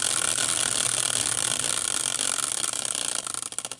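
Hand-spun prize wheel made from a caster wheel on a steel bracket, whirring fast with a dense rattle. Near the end it breaks into separate clicks that slow as the wheel coasts down to a stop.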